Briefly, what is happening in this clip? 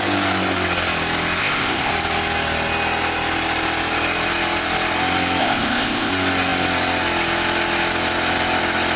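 Daelim VT 125's small four-stroke V-twin running steadily: the first run after long storage, with a freshly cleaned carburettor and the air filter still removed.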